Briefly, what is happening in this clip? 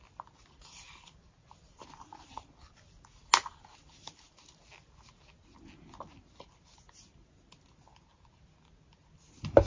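Two-part epoxy resin being stirred in a plastic cup with a wooden stick: quiet scraping and small clicks of the stick against the cup wall.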